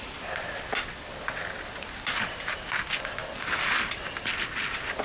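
A few faint, scattered clicks and light knocks of metal folding pocketknives being handled and set on a wooden table, in an otherwise very quiet room.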